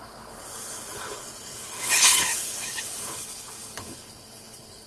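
A glazed, rotisserie-roasted pineapple pushed off a metal rotisserie spit with the back of a knife: a sticky scraping slide, loudest for about half a second around two seconds in, with a light click about two seconds later.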